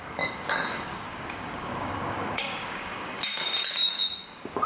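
Steel-on-steel hammer blows and clinks as a hammer strikes a steel sleeve to drive the worn front wheel hub bearing out of the steering knuckle. There are about six or seven sharp metallic knocks, several of them ringing briefly.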